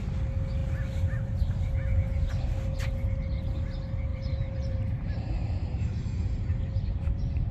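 A garbage truck's engine running nearby: a steady low rumble with a constant hum that fades about five seconds in and comes back near the end. Birds chirp briefly over it.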